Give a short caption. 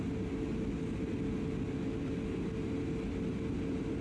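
Cabin noise of an Airbus A320neo in flight: a steady rush of airflow with the hum of its Pratt & Whitney PW1100G geared turbofans.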